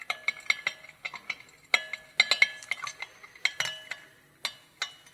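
A spoon stirring oil in a glass beaker, knocking against the glass in repeated, irregular clinks, each with a short ring.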